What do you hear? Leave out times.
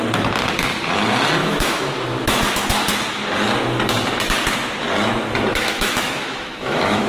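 A turbocharged Lancia Delta on the dyno, its engine revved in short blips while the anti-lag system fires a rapid string of bangs and crackles.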